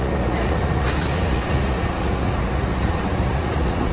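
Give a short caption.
Nose Electric Railway 1700 series electric train running along the line: a steady rumble of wheels on rail, with a few light clicks.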